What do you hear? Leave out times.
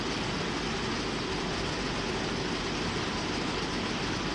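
Ceccato Antares rollover car wash machine running: a steady, loud rushing noise with no breaks.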